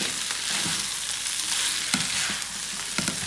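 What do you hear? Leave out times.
Rice with mixed vegetables and shrimp sizzling in a hot frying pan while being stirred and tossed with a spatula: a steady frying hiss with irregular scrapes and knocks of the spatula against the pan.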